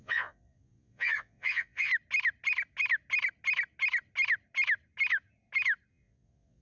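Grey francolin calling as a decoy lure for wild francolins: one harsh note, then a loud, quick run of about a dozen repeated calls, roughly three a second. Each call dips slightly in pitch, and the run stops abruptly about five and a half seconds in.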